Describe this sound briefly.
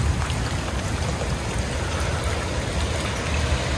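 Koi-pond fountain water pouring steadily over a moss-covered stone rim in a continuous rush.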